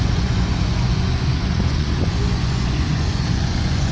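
Engine of a small Giant wheeled mini loader running steadily as the machine drives over loose dirt.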